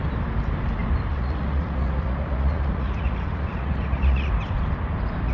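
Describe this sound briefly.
Steady outdoor background rumble.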